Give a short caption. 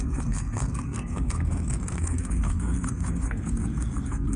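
Guinea pig chewing a stalk of flat-leaf parsley close up: fast, continuous crunching of small bites.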